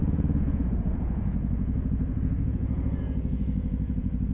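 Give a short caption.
Motorcycle engine running under way, heard from the bike itself.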